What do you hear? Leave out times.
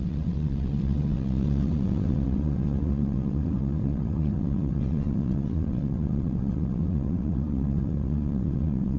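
An Airbus A320-200's jet engines heard from inside the cabin over the wing.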